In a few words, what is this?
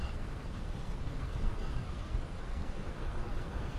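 canoe paddling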